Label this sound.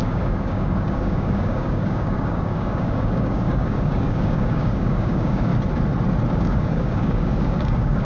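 car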